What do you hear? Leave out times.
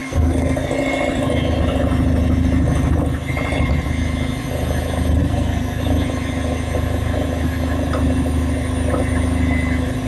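Electric hand mixer running steadily, its beaters churning through thick cake batter in a glass bowl.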